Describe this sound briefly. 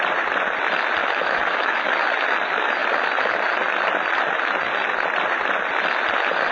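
Theatre audience applauding steadily, the cast on stage clapping along, at the close of a stage play.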